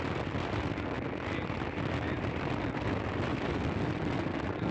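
Wind buffeting the microphone: a steady, loud rumble and rush with no pauses.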